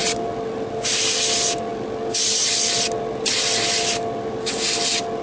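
Airbrush spraying a light mist coat of thinned paint in about five short bursts of hiss, each under a second, with brief pauses between them. A steady machine hum runs underneath.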